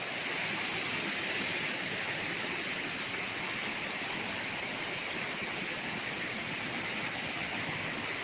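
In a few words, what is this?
waterfall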